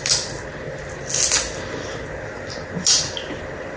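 Three short, sharp crackles of dried smelt being broken and chewed while eating it.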